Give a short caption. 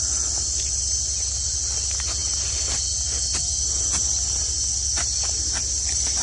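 A continuous high-pitched drone of insects, with a steady low rumble underneath and scattered faint clicks.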